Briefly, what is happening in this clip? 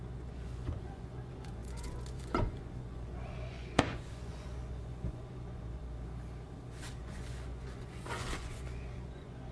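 Soap loaf and cut bars being handled on a wooden wire soap cutter: soft scraping and rubbing.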